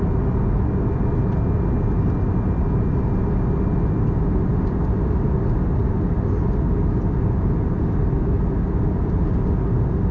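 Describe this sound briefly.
Steady cabin noise of an Airbus A320 in flight, heard inside the cabin at a window seat beside the wing: an even, deep rush of engine and airflow noise that stays level throughout.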